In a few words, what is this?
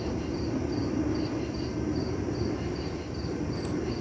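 crickets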